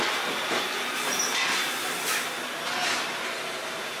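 Class C61 steam locomotive (C61-20) standing at rest, hissing steam in irregular surges over a steady hiss, with a faint steady low hum beneath.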